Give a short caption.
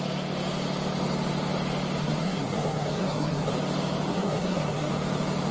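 An engine running steadily at idle: a constant low hum with a hiss above it, unchanging throughout.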